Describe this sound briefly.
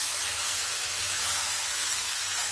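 Grated carrot and sugar frying with a steady, quiet sizzle in a nonstick pan while a wooden spatula stirs it.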